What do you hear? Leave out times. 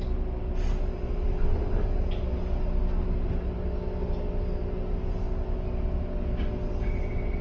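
Ryutetsu 5000-series electric train running between stations, with a steady rumble and a level motor hum.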